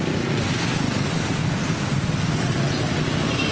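Motor vehicle engine running steadily amid outdoor street noise.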